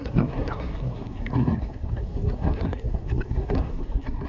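Wind rumbling on the microphone and choppy water lapping against a small fishing boat's hull, with a few light clicks and knocks from handling the fish and tackle.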